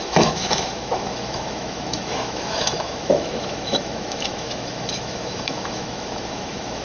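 Scattered light clicks and knocks of handling noise over a steady hiss, with a sharper knock about half a second in and a thin click about five and a half seconds in.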